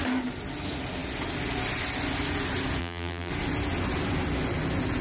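Ghee-roasted wheat flour for atta halwa sizzling and bubbling in a kadai just after hot sugar-water has been poured in, while it is stirred with a silicone spatula. A brief clink comes near the start, over a faint steady hum.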